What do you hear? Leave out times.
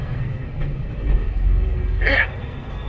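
Steady low drone of a semi-truck tractor running bobtail at freeway speed, heard inside the cab.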